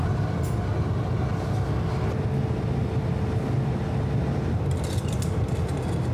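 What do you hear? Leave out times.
Steady low roar of a glassblowing workshop's furnace, running unchanged throughout.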